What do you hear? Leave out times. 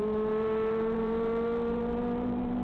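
Renault Clio RS engine heard from inside the stripped, roll-caged cabin.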